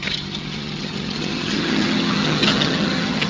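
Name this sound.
vehicle engine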